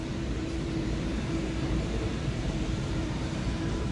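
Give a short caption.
Steady low hum and hiss of a pet store's background machinery, with a faint held tone that cuts in and out.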